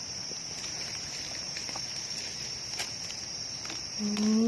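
Steady high-pitched insect drone in the forest, with a few faint crackles of dry leaf litter. Near the end a person's voice makes a short held hum, the loudest sound.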